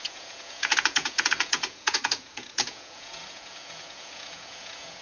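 Keys being typed on a TRS-80 Model III keyboard: a few clicks, then a quick run of keypresses that stops about two and a half seconds in.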